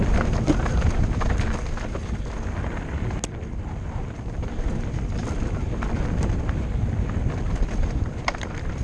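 Mountain bike descending a rough dirt trail, heard from a helmet camera: wind buffeting the microphone over tyres rolling on dirt and stones, with scattered clicks and knocks as the bike rattles over bumps.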